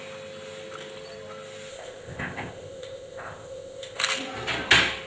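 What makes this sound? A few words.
cabinet door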